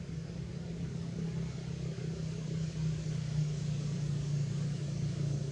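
A steady low hum of a running engine, unbroken and without clear changes.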